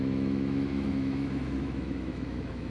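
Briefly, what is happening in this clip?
Yamaha motorcycle engine running steadily at low speed in city traffic, with wind and street noise around it.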